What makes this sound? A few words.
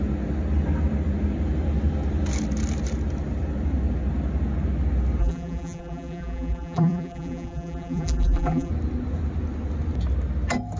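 hammer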